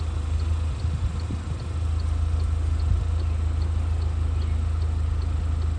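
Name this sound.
car engine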